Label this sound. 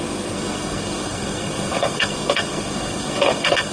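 button click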